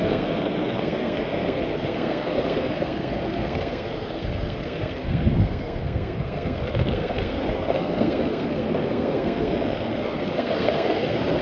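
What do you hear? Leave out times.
Small waves washing and sloshing over shoreline rocks.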